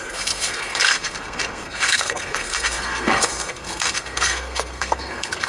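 Soil being scraped and poked out of a small plastic pot around an air-layered branch with fingers and a thin stick: irregular scratching, rustling and small clicks.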